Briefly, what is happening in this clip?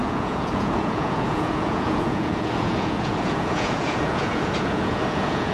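Steady roar of airliner jet engines running at taxi power, an even rumble with no breaks.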